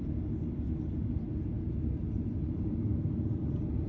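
Jet airliner cabin noise while taxiing on the ground: a steady low rumble of the engines at idle and the rolling airframe, heard from inside the cabin.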